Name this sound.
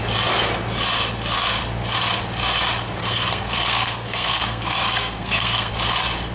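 ratchet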